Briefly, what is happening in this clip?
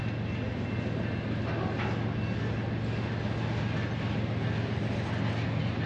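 Freight train rolling past: a steady rumble of wheels on rail under a low diesel engine hum, with a faint high wheel squeal.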